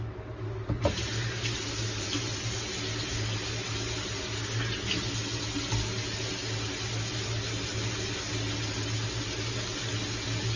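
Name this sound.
water tap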